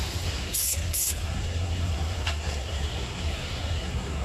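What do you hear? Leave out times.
Aerosol spray paint can giving short bursts of spray, in three quick pairs.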